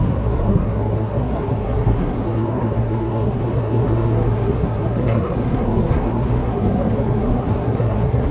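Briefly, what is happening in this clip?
Vauxhall Corsa driving along at a steady cruise, its engine a constant low drone, mixed with tyre noise from the wet road.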